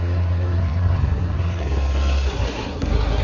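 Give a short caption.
Massey Ferguson MF 30 industrial tractor's engine running steadily while its front loader sets a log onto a dump trailer.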